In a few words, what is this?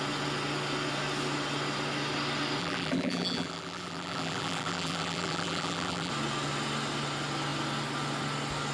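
CNC router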